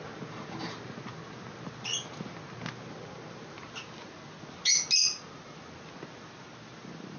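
Kitten giving short, high-pitched squeaky mews: a faint one about two seconds in, then two loud ones in quick succession around five seconds in.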